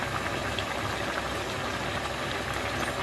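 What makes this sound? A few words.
boiling pot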